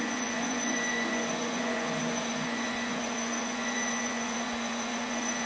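Steady hum with a hiss underneath, holding one low pitch with fainter high tones above it and not changing.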